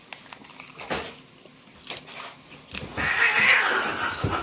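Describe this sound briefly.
Close-up wet chewing and lip-smacking of someone eating raw salmon with her fingers, in short scattered clicks.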